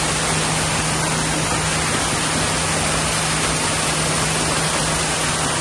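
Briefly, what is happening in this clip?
Waterfall: a steady rush of falling water.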